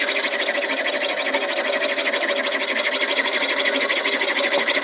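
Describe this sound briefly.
Diamond whetstone on a guided knife sharpener rasping along a steel steak-knife blade: a steady, unbroken grinding with no gaps between strokes.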